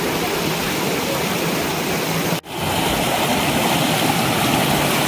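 Stream water pouring and splashing between boulders, a steady rush that drops out for an instant about halfway through.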